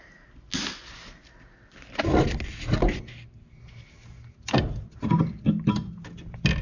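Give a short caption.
Hands and a tool working the fuel hose and clamps at a small inline fuel filter in an engine bay.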